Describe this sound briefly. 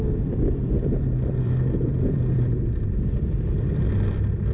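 Jet boat engine running hard and steadily, with rushing water and wind noise, its pitch shifting a little as the throttle changes.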